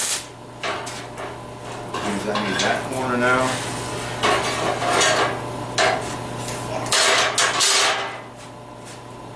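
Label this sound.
arc welder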